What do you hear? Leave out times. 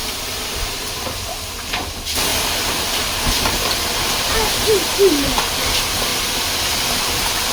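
Water ladled onto the hot stones of a homemade sauna stove, hissing into steam: the first löyly from the new stove.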